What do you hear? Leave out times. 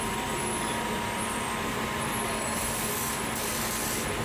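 Production-line machinery for motor rotors, a heating oven with a chain conveyor, running steadily with a low hum.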